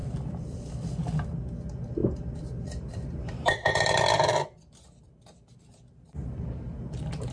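A wooden-handled spoon clattering and scraping against a mixing bowl as batter is stirred, loudest about three and a half seconds in, over a steady low room hum. The sound drops out for a second or two just after.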